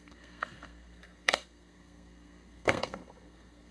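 A few sharp clicks and knocks of plastic ink pad cases being closed and set down, the loudest two about a second and a half apart.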